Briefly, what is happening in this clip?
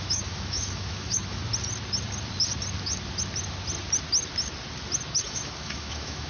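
Yellow-vented bulbul nestlings begging.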